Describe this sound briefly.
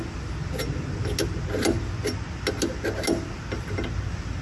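Irregular sharp clicks and knocks, about seven of them, as a hand works a rubber vent hose onto its fitting in the engine bay, over a steady low rumble.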